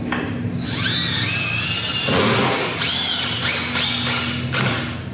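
Cordless drill driving composite deck screws into pre-drilled composite deck boards. The motor whine rises in pitch as it spins up, with a rougher burst about two seconds in. A run of short pulses follows as the screw is run down, and it stops about four and a half seconds in.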